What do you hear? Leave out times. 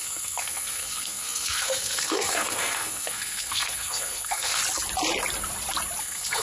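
Water sloshing and trickling as a gold pan is swirled and dipped in a shallow muddy stream, washing gravel.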